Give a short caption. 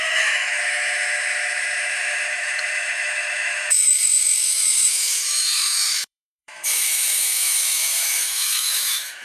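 Woodland Mills sawmill blade sharpener grinding a band blade.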